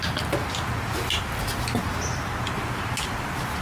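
Irregular sharp metallic clicks and ticks of a steel C-clip and snap ring pliers being worked onto the end of an OEM Toyota Tacoma CV axle shaft, the loudest about a second in. The clip is fighting and not yet seated in its groove.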